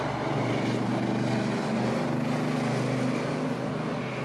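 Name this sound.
tram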